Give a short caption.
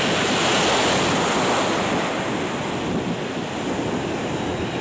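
Boeing 737-800's CFM56 jet engines running loud as the airliner rolls down the runway after landing.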